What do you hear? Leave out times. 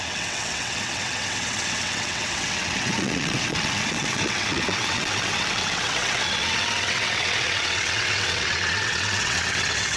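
Suzuki GSX1200 four-cylinder motorcycle engine running at low speed in slow, tight manoeuvres.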